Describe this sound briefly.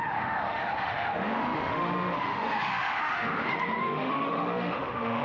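Car tyres squealing in a long continuous skid, with engine revs rising and falling repeatedly underneath.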